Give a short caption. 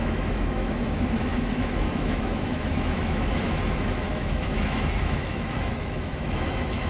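Autorack freight cars rolling past steadily, a continuous rumble and clatter of steel wheels on the rails.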